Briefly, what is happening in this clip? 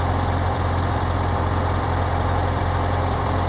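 Farmall Cub tractor's four-cylinder flathead engine running steadily at an even speed.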